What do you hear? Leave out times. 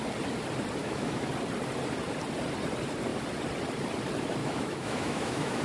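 River rapids rushing steadily over rocks.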